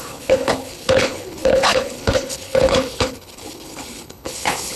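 A steel spoon scraping and clinking on a metal plate as sliced onions are pushed off into hot oil, with about six sharp knocks in the first three seconds. After that comes a soft, steady sizzle of the onions starting to fry.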